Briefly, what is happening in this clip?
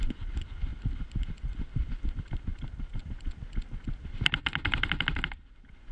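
A GoPro strapped to a running beagle, knocking and jostling with each stride: rapid, irregular low thuds.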